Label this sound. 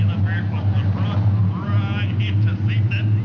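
race cars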